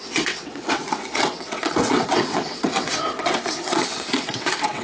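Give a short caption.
Small cardboard boxes being shuffled and handled in a shipping carton, one pulled out and its flap opened.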